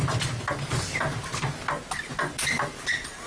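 Table tennis ball clicking off the rackets and the table during a rally: a dozen or so sharp clicks at an uneven pace, over the low murmur of the hall.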